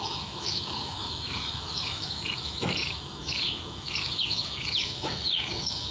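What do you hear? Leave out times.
Small birds chirping.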